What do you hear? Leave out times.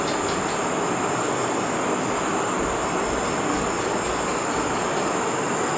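A steady, high-pitched insect chorus, a continuous shrill hum from many insects.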